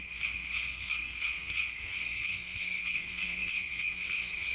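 Sleigh bells shaken in a steady rhythm, about three shakes a second, starting just after the opening.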